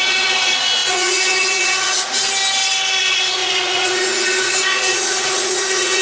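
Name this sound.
spiral saw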